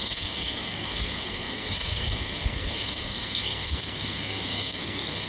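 Insect chorus: a steady high buzzing that swells about once a second.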